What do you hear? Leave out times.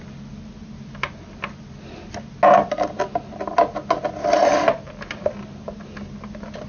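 Geiger counter tubes being pressed into metal spring clips on a getinax circuit board by hand, making scattered sharp clicks and snaps, with two longer stretches of rattling and rubbing handling noise.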